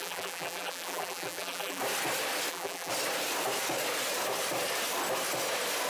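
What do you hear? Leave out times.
Snack packaging line running, a vertical form-fill-seal bagging machine with a multihead weigher: a steady, loud mechanical clatter of rapid fine clicks over a hiss.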